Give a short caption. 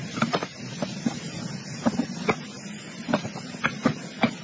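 Handfuls of wet clay slapped and pressed onto a bamboo-frame mud wall: scattered sharp slaps and taps over a steady background hiss.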